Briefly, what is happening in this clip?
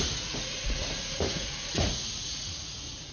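Tiny nano quadcopter's motors and propellers buzzing steadily, with a whine that rises and falls as the throttle changes, dropping away briefly a couple of times. A few sharp knocks stand out over the buzz.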